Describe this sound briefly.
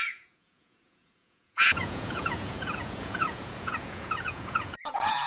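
Separate animal-sound clips cut one after another.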